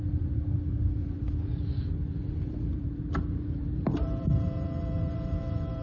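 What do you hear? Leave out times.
1998 Harley-Davidson Electra Glide's Evolution V-twin being cold-started.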